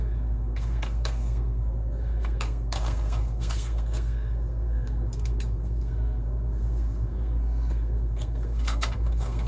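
Black plastic drain tailpiece and nut being worked and hand-threaded onto a porcelain sink's drain outlet: irregular light clicks and short scrapes of plastic, over a steady low hum.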